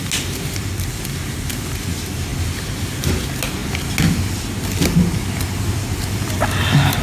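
Phone case being snapped onto a smartphone: two sharp clicks about half a second apart at the start, then a few fainter clicks and soft handling sounds.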